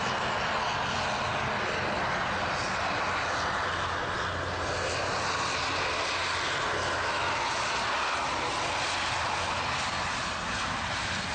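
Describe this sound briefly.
Jet airliner engines passing close.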